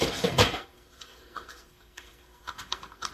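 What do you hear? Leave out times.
Tools and packaging being handled.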